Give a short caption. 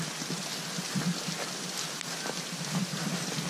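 Meltwater dripping from melting snow on a roof edge: small irregular drips pattering.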